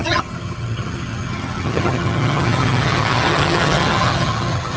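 Diesel engine running under load with a steady low note, joined by a rising rush of noise that peaks about three and a half seconds in. The engine note steps up about three seconds in, and the sound cuts off abruptly near the end.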